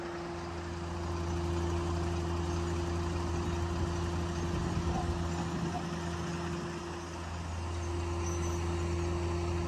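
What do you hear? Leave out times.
MAN 18-250 truck's diesel engine running steadily while it drives the hydraulic loader crane as the crane is folded to its stowed position.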